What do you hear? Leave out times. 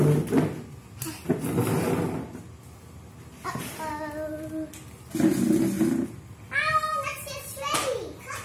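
Young children's voices, short calls and babble, while they play.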